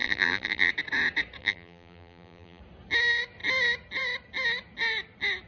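Duck call with a bois d'arc (Osage orange) insert being blown during tuning: a fast run of short chattering notes, a pause of about a second and a half, then a string of seven quacks that get shorter and closer together toward the end.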